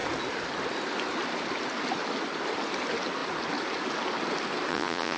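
Mountain stream rushing over rocks: a loud, steady, even water noise.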